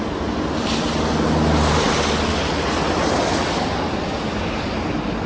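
Cars passing on a rain-wet street: tyre hiss on the wet road over a low engine rumble, swelling as a car goes by about two seconds in.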